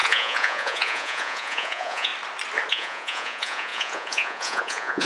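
Audience applauding and cheering, dying away over a few seconds.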